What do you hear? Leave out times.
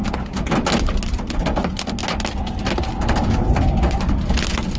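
Raindrops pattering irregularly on a car's roof and windscreen, heard from inside the cabin, over a low steady rumble from the car.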